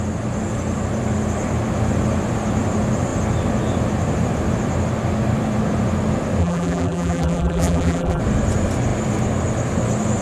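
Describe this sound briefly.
Steady outdoor city noise of traffic, with wind rushing against the microphone and a low steady hum underneath.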